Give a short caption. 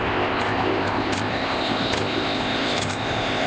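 Saab 37 Viggen's single Volvo RM8 turbofan jet engine running loud and steady as the fighter rolls along the runway, kicking up dust.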